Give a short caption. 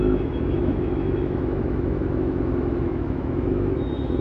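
Kawasaki Z900's inline-four engine idling steadily at a standstill through a loud aftermarket exhaust.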